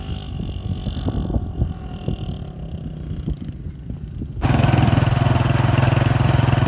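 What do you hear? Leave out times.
Motorcycle engine running.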